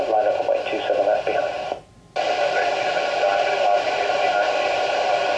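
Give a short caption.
Air traffic control radio chatter: voices over a narrow, hissy radio channel in three transmissions, each keying on and cutting off abruptly.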